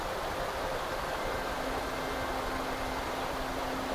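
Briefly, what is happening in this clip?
Stream water rushing steadily over rocks, with faint steady hum tones underneath.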